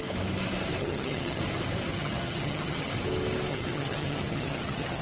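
Small artificial fountain splashing steadily into a fish pond: an even rush of falling water, with a few faint held tones behind it.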